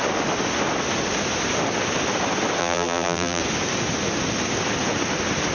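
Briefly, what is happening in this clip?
Steady wind rush on the microphone of a camera riding on a moving motorcycle.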